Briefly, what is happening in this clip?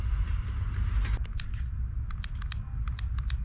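Jet-flame torch lighter: a steady hiss and low rumble.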